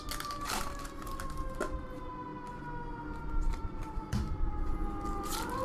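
Emergency-vehicle siren wailing, its pitch falling slowly for about six seconds and then starting to rise again near the end. A few sharp clicks of trading cards being handled come over it.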